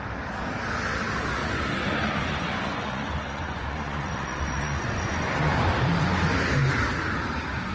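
A motor vehicle passing by, a steady rushing noise that swells and peaks about five and a half to six and a half seconds in.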